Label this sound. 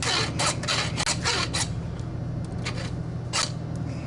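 sawing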